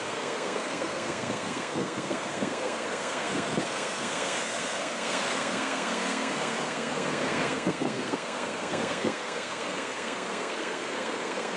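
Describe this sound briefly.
Heavy surf from a typhoon swell breaking offshore: a steady, even rush of wave noise, with wind buffeting the microphone in a few short low thumps.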